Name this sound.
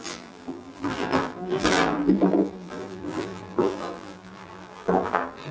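sheet metal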